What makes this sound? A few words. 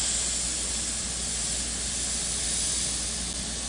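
airbrush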